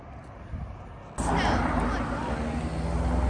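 Car traffic on a street close by, with a car passing the microphone. It comes in abruptly and loud about a second in, with a heavy low rumble, after quieter outdoor background.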